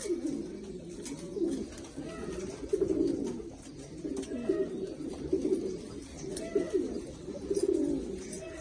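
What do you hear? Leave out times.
Afghan-breed domestic pigeons cooing continuously in a small loft, one low coo overlapping the next.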